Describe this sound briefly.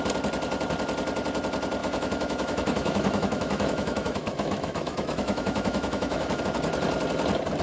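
Brother PE800 embroidery machine stitching: a rapid, steady needle clatter, with a thin high whine that drops out a few times and comes back.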